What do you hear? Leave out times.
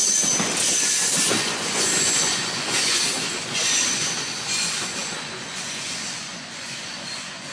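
Diesel freight train passing.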